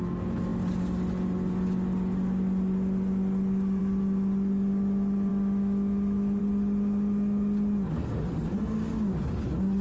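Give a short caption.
Mitsubishi Mirage AP4 rally car engine under hard driving.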